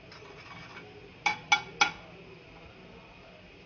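Steel spoon clinking against a non-stick frying pan three times in quick succession, about one and a half seconds in, as ginger-garlic paste is stirred in hot oil, each clink ringing briefly.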